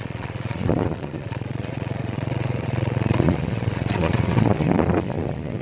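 Small motorcycle engine running steadily while riding along a dirt track, getting a little louder about halfway through.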